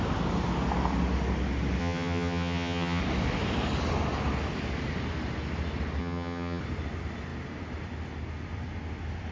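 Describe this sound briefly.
Road traffic on a busy avenue: several vehicles pass one after another, each swelling and fading, over a low steady engine hum that comes and goes.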